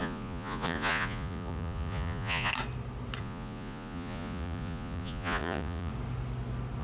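Hard plastic parts of an electric mower's handle switch housing clicking and knocking as they are pulled apart and handled. There is a sharp click about a second in, a quick double click a little later, and another a few seconds after that, over a faint steady low hum.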